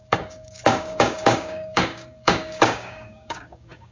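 Hammer blows on a cold chisel set against a solid block on a Tecumseh engine's aluminium casting, to knock a part free: about eight sharp metallic strikes, roughly two a second, each leaving a short ringing note.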